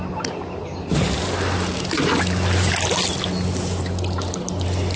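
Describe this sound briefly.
Kayak paddle strokes on a calm lake: the blades dipping in.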